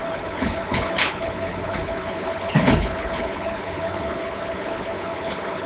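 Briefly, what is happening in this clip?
Fiber laser marking machine running as it marks a stainless steel plate: a steady hum with a thin, steady whine. A few knocks break in.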